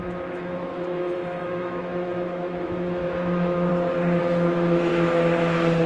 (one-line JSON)
{"title": "Queens University Belfast", "date": "2020-03-27 13:00:00", "description": "A Friday afternoon with no students circling around the campus, it has left a void in Queen’s quarter, such as being in the middle of an open dessert and seeing no signs of life for great distances.", "latitude": "54.58", "longitude": "-5.94", "altitude": "17", "timezone": "Europe/London"}